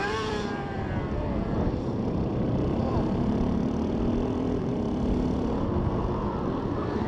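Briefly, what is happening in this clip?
Dirt bike engine heard from an on-board camera, revving up and dropping back again and again as it accelerates through the gears.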